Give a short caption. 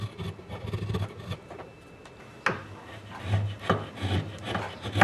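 A 1½-inch Irwin wood chisel is paring shavings off a small wooden lure body clamped in a bench vise. It makes a run of short, irregular scraping strokes with light clicks as it carves the chamfered edges round.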